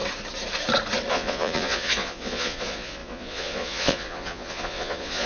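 Cardboard box being handled and pulled open: rustling and scraping of cardboard, with scattered light taps and clicks and one sharper tap a little past three and a half seconds in.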